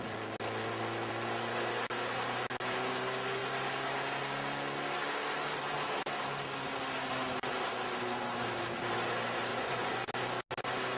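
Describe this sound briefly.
Race car engines lapping an oval track, the engine note rising and falling over and over as the cars accelerate and lift.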